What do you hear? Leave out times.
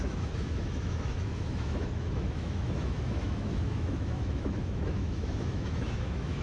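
Freight train of tank cars rolling past: a steady heavy rumble, with the clack of wheels over the rail joints.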